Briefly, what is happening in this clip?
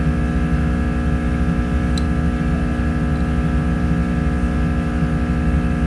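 Reflow equipment running with a steady hum made of several fixed tones over a low rumble.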